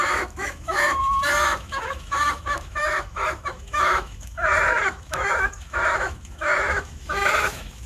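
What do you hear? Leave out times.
A domestic hen clucking.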